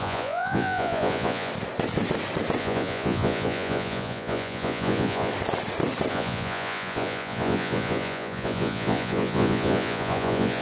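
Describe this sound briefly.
Consumer firework cakes and aerial shells in a finale barrage: rapid, overlapping bangs and crackling with no break.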